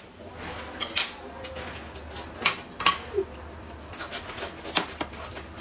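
Eating at a table: chewing and mouth sounds, with short clinks of chopsticks against bowls and plates scattered through.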